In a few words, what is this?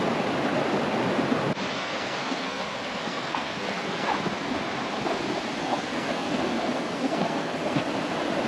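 waterfall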